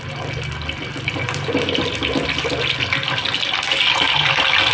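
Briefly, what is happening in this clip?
Wet chicken pieces, simmered beforehand in a turmeric spice broth, sizzling and crackling as they fry in hot oil in a frying pan.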